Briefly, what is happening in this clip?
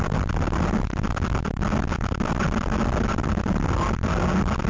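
Rally car engine running hard under load, heard from inside the cabin, its pitch rising and falling with the driving, over loud rushing noise from the tyres on a loose dirt track, with a few sharp knocks.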